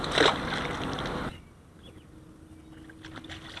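A small summer flounder (fluke) let go into the water with a brief splash about half a second in, over a steady wash of wind and water noise. About a second and a half in the sound cuts to near silence.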